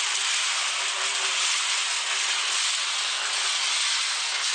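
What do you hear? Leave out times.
Small electric concrete mixer running with a steady hum, its drum turning.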